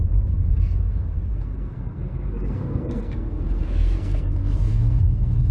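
Low rumble of a car's road and engine noise heard inside the moving cabin as a large farm vehicle passes close by, swelling again toward the end. A few short rustles come from the phone being handled.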